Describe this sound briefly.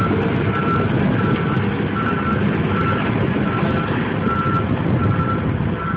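Caterpillar 824H wheel dozer's diesel engine running.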